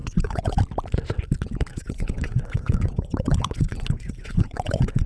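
Close-up mouth sounds into a microphone, made with a hand cupped over the mouth: a dense, irregular run of wet clicks, smacks and pops mixed with breathy, unintelligible whispering.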